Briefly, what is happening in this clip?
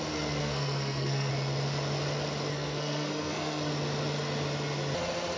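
Small angle grinder, clamped in a fixed jig, running steadily as its wheel trims the edge of a wind-turbine magnet rotor disc.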